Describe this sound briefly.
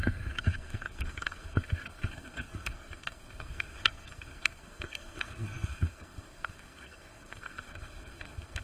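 A small non-motorized boat being paddled on a lake.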